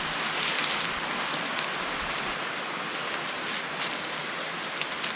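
Steady rush of a waterfall's falling water, with a few faint rustles of brush.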